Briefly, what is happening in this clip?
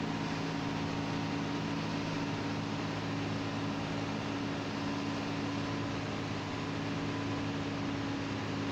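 An old truck's diesel engine pulling steadily in a low gear up a hill, heard from inside the cab.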